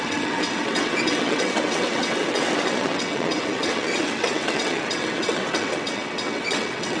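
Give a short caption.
Loaded flatcars of a freight train rolling past steadily, wheels rumbling on the rails.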